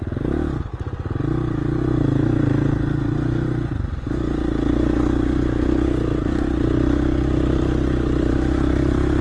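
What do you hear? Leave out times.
Dirt bike engine running under changing throttle as the bike is ridden, pitch rising and falling.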